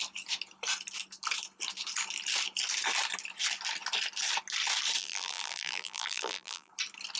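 Paper fry wrapper crinkling and rustling as hands rummage through French fries, mixed with chewing and crunching.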